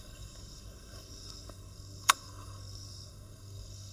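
Steady chorus of insects in summer woodland, with one sharp click a little over two seconds in.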